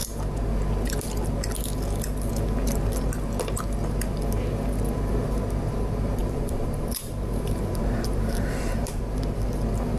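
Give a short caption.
Close-miked eating sounds: a person biting and chewing braised pieces in chili sauce, with many short mouth clicks and snaps throughout, over a steady low hum.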